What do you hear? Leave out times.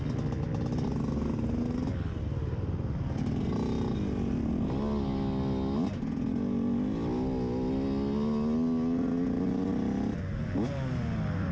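TM 125 MX two-stroke motocross engine being ridden at low speed, revved up and let off again and again.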